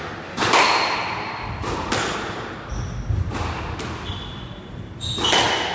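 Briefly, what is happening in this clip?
Squash rally.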